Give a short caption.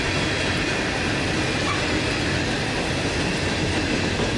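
Empty open-top hopper cars of a freight train rolling steadily past, their wheels clicking and clacking over the rail joints.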